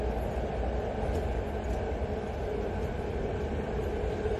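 Subway train running, heard from inside the car: a steady low rumble with a droning hum.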